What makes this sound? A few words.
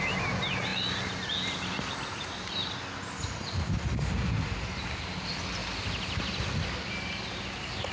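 bird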